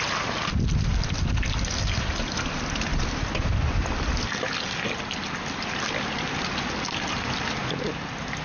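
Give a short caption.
Water poured from a clay jug splashing and trickling over tomatoes and peppers in a metal basin as they are rinsed by hand.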